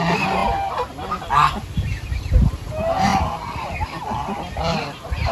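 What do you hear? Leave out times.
Chinese domestic geese honking over one another, a flock of short calls that comes again and again, with a few low thuds in between.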